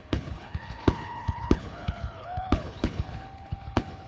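Aerial firework shells bursting overhead in a rapid series of sharp bangs, about two a second, with several long, held high tones sounding between the bangs.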